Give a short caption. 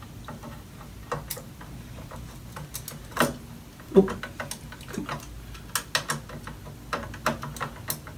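Small irregular clicks and taps of metal parts and tools being handled as a screw is worked into a monitor mount.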